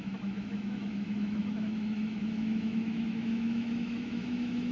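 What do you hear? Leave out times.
Airbus H125 helicopter's single Arriel turboshaft engine and rotors spooling up.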